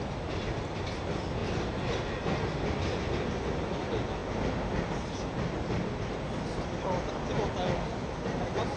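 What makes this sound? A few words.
train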